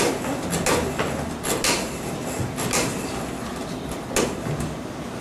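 Old wall-mounted telephone being handled, with a handful of sharp, irregular clicks and knocks from the receiver and hook, the loudest a little under two seconds in and about three seconds in.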